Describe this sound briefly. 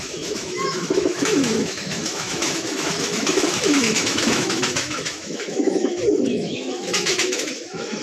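Pouter pigeons cooing continuously, low rolling coos that overlap one another: the bow-coo of a male courting, puffing its crop and bowing.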